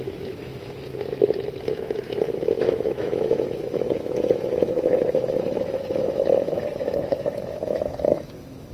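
Hot water poured in a steady stream into a glass teapot of dried flowers and leaves, the pitch rising slightly as the pot fills; the pour stops about three-quarters of the way through, followed by a couple of short clinks.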